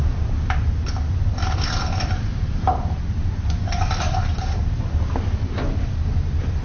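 Metal-on-metal clinks and taps with a short ringing tone, from tools and fittings being handled on the tractor's hydraulic housing. Scattered single clicks, with two clusters of ringing clinks about one and a half and four seconds in, over a steady low hum.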